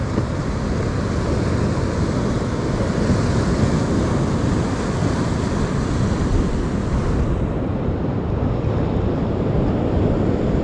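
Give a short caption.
Ocean surf breaking and washing over a rocky shore as a steady rushing, with wind buffeting the microphone.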